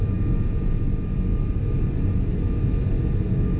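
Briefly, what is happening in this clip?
Boeing 777-200ER cabin noise in flight: a loud, steady engine and airflow rumble.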